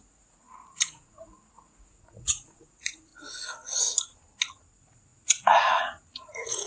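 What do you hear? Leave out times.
Close-miked chewing of chicken satay in peanut sauce, with wet mouth noises and scattered sharp clicks.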